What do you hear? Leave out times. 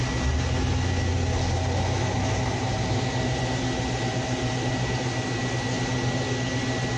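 Steady electrical hum of running aquarium equipment such as pumps and filters, with a low mains-like drone and a faint high whine over an even hiss.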